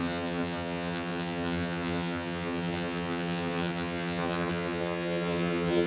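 Steady rushing background noise with no distinct events; a faint low hum comes in near the end.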